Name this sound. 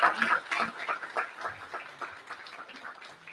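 applause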